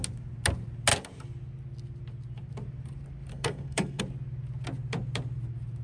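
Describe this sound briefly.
Pontiac G8 factory rear spoiler being tapped from underneath to knock it loose from the clips on the trunk lid: repeated sharp taps in irregular runs with short pauses between them.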